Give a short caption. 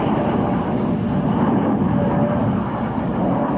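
Two F-104 Starfighters' General Electric J79 turbojet engines, loud and steady as the pair flies by in close formation, with a faint steady whine running through the jet noise.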